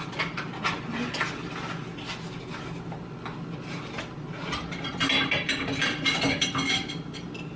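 Metal measuring spoons clicking and scraping against a baking soda box and a metal bowl as a teaspoon of baking soda is scooped and tipped into flour, with a run of quick clinks about two-thirds of the way through.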